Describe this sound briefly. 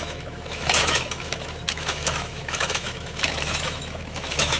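A tractor engine runs steadily while the steel discs of a Kadıoğlu EKO sensor-arm vineyard hoe's three-disc attachment cut through stony soil.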